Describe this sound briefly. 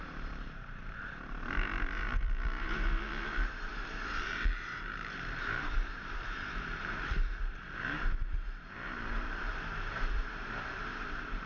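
Motocross dirt bike engine at race speed, heard from the rider's helmet camera, its pitch climbing and dropping again and again as the throttle is worked through straights and corners.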